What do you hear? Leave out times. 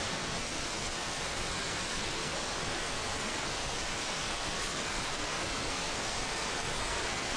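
Steady rush of flowing water, even and unbroken, with a few faint, short high chirps over it.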